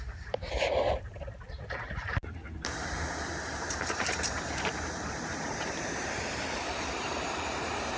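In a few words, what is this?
sprinkler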